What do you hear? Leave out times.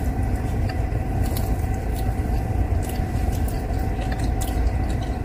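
Steady low rumble of a car idling, heard from inside the cabin, with scattered small clicks and taps.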